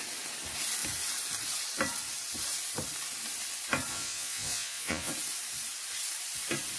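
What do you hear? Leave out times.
Chopped onion and garlic sizzling in hot olive oil in a ceramic-coated frying pan, while a wooden spoon stirs them and knocks against the pan.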